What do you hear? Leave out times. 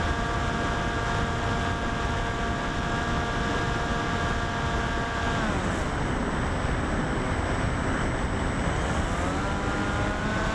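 Electric motor and propeller of a foam flying wing, heard from its onboard camera: a steady whine over wind rush.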